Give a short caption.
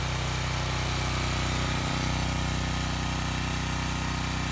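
Generac XP8000E portable generator engine running steadily at constant speed, freshly serviced with new oil, filters and spark plug and being run for a few minutes after start-up.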